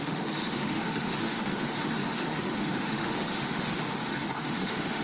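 Airliner cabin noise in flight: the engines and the airflow over the fuselage heard from a window seat, a steady, even rush with a few faint steady tones above it.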